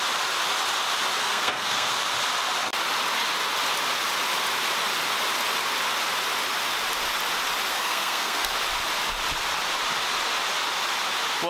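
Heavy rain in a downpour, a steady loud hiss, pouring onto a steel shipping container.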